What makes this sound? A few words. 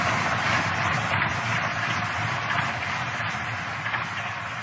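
steam locomotive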